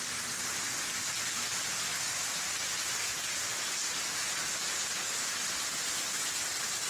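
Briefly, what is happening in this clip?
Heavy rain pouring steadily onto wet open ground, with scattered sharper drop ticks close by.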